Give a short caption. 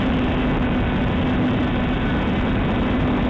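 Radio-controlled model airplane's motor and propeller running steadily, a loud constant drone heard from a camera mounted on the plane.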